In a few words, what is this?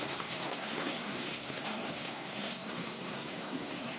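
horse hooves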